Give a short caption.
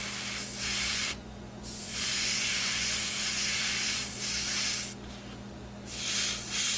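Airbrush spraying paint in a series of short bursts of hiss, about eight of them, stopping and starting as the trigger is worked.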